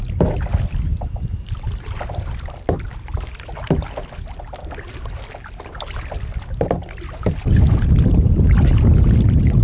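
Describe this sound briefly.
Kayak paddling: the paddle blades dip and splash in the water in repeated strokes, with drips.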